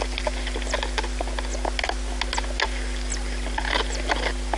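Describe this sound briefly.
Spotted hyaena crunching buffalo bones, recorded close up: irregular sharp cracks and crunches of bone in the jaws, coming in clusters with short quieter gaps between.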